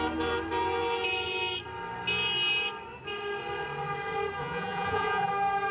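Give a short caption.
Many car horns honking at once from a slow line of passing cars, in long blasts and rapid runs of short toots, with people shouting.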